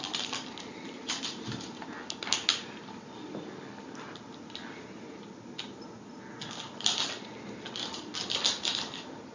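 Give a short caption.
Kittens batting a small plastic ball toy on a string: irregular clicks, rattles and short scratchy rustles, coming in flurries with quieter gaps between.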